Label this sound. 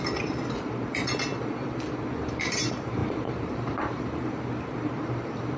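cutlery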